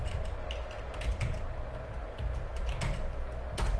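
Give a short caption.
Typing on a computer keyboard: faint, irregular keystrokes coming in short runs, over a low steady hum.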